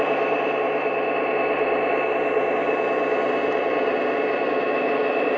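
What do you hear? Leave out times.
Lionel O-gauge Union Pacific DD35A model diesel locomotive running along the track, its onboard sound system playing a steady diesel engine sound over the running noise of the model.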